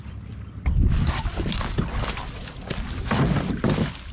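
A kayak being dragged up onto the shore by its handle: the hull scrapes and knocks over the ground and dry leaves, with the loudest knocks near the end, over a low wind rumble on the microphone.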